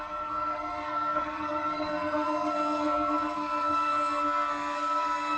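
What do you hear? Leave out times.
Fire apparatus sirens on an emergency response, growing louder.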